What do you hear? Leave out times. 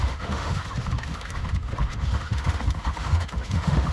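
Water spraying and churning in a boat's livewell crowded with live panfish.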